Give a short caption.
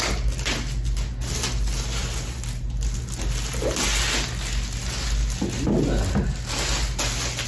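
Clear plastic wrap rustling and crinkling as a cardboard cue box is handled on a pool table.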